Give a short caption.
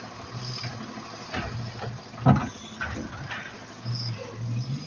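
Automated side-loader recycling truck emptying a cart: the hydraulic arm works and the diesel engine revs up and down.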